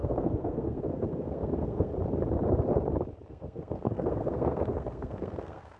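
Air from a running vintage Toshiba stand fan buffeting the microphone: an uneven, rushing rumble that eases briefly a little after two and a half seconds in.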